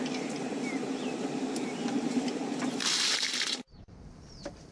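Freshwater clams (barisara) being scooped and stirred by hand in a metal basin of water, the shells clattering against each other and the metal, with a louder rattle of shells about three seconds in. The clatter stops abruptly just before four seconds.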